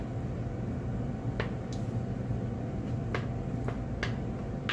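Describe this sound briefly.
Chopsticks clicking and tapping against a stainless steel mixing bowl while tossing a glass-noodle salad.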